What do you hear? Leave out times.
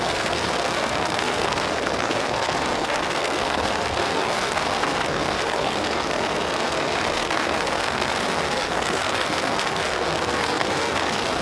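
Steady rush of wind over a motorcycle-mounted camera's microphone at freeway speed, mixed with road noise, with no engine note standing out.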